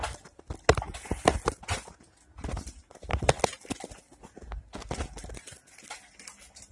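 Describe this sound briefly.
Bicycle and its front basket rattling and clattering as it is ridden over paving, in irregular knocks of uneven rhythm.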